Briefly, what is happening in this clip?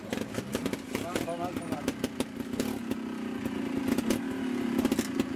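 Trials motorcycle engine revving up and down in repeated short blips, with sharp knocks and clatter as the bike is worked over rocks.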